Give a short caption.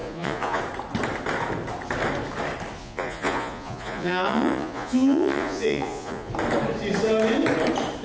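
Table tennis balls clicking off bats and tables in rallies at several tables at once, over a hall full of voices.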